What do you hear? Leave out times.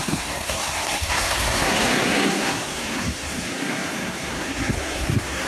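Wind buffeting the microphone of a camera moving down a groomed ski slope, mixed with the rough rumble of sliding over snow.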